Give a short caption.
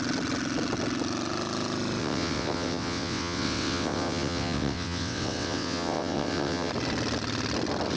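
Side-by-side off-road vehicle's engine running under load as it crawls up a steep rock slope, its pitch rising and falling with the throttle.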